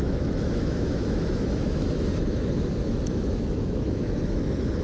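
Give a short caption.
Steady, loud rush of water pouring over a low weir into a stream, deep and unbroken.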